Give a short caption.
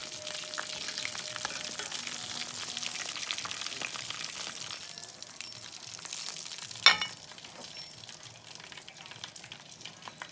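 Battered chicken pieces deep-frying in hot oil in a wok.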